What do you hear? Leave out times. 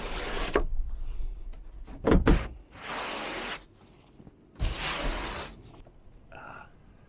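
Long-handled snow brush pushing wet snow across rooftop solar panels: four or five swishing scraping strokes, with a few sharp knocks in between.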